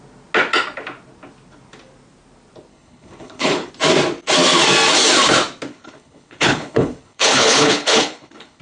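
Cordless Milwaukee drill driving screws for a shelf bracket, run in about four short trigger bursts, the longest about a second.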